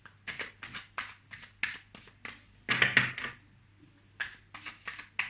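A tarot deck shuffled by hand: a quick string of short rustles of cards sliding against each other, with a longer, louder rustle about two and a half seconds in.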